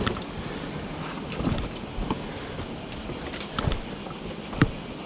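A steady, high-pitched chorus of insects, with scattered clicks and knocks of boots and gear on limestone rock as people scramble over boulders.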